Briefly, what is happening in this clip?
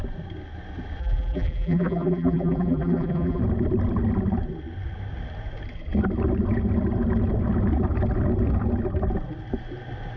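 A scuba diver breathing through a regulator underwater, a slow, even cycle of long, loud, rumbling stretches broken by short quieter pauses, about five breaths in all.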